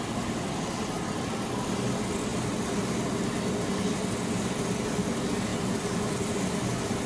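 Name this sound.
coffee roaster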